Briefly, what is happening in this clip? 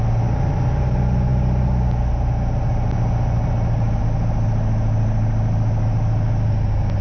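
Light aircraft's piston engine and propeller droning steadily, heard inside the cockpit.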